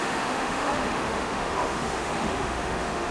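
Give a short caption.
Scania truck's diesel engine running steadily, driving the hydraulics of its truck-mounted boom while the arm is moved.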